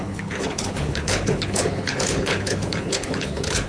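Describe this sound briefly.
Hands and a tool working inside a clothes dryer's sheet-metal cabinet: quick irregular clicks, rattles and scraping as screws and wire connectors are worked loose.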